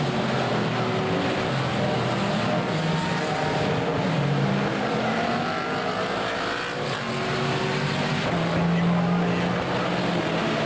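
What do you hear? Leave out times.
Vintage race cars' V8 engines running hard as several cars go through a corner one after another. The engine notes rise again and again as each car accelerates away.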